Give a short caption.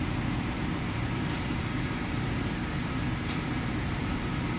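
Steady drone of ship engine-room machinery with a low hum.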